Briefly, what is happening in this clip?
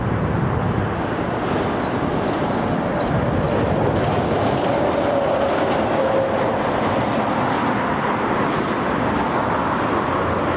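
Steady road traffic noise, cars passing on the road beside the river walkway.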